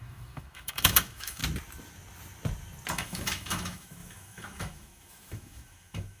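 A house door opening and shutting, with two sharp knocks about a second in as the loudest sounds, followed by scattered footsteps and knocks of someone walking indoors.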